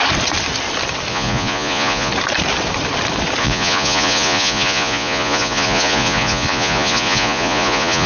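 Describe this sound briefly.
Mountain bike riding down a dirt forest trail.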